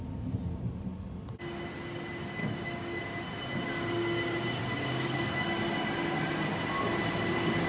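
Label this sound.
electric train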